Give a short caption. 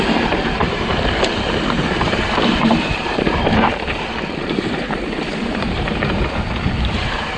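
Mountain bike descending a dirt trail, heard on board: wind rushing over the microphone, tyres running on dirt and gravel, and the bike rattling, with a few harder knocks over bumps.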